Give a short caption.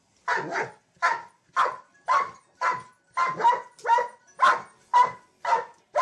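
Mastiff barking in play.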